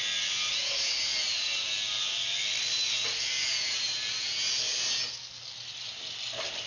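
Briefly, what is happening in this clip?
Angle grinder with a zip cut-off disc cutting through a steel forge shell, a harsh steady grinding with a high whine that sags and recovers as the disc is worked back and forth in the cut.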